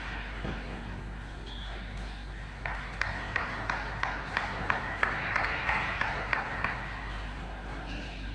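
Table tennis rally: the ball clicks back and forth off the bats and the table about three times a second. The rally starts about three seconds in and ends after some four seconds.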